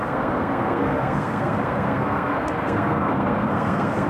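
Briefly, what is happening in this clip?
Airbus A321-211 airliner flying overhead, its twin CFM56 turbofan engines giving a steady jet rumble.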